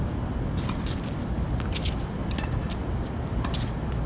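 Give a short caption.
Tennis balls being struck by rackets and bouncing on the court: a string of short, sharp pops at irregular intervals, sometimes two or three close together, over a steady low rumble.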